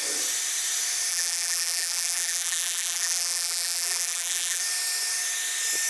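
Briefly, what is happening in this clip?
Handheld hair dryer switching on and blowing steadily: an even rush of air with a thin, steady high whine from its motor.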